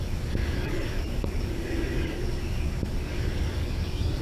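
Swamp ambience: faint animal chirps over a steady high hum and a low rumble, broken by a few sharp clicks.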